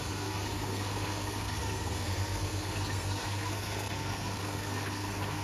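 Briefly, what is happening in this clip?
Aquarium power filter running: a steady electric hum with a constant wash of moving water.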